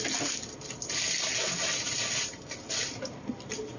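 A thin clear plastic bag crinkling and rustling as it is handled, in a long run over the first two and a half seconds, then a few short rustles.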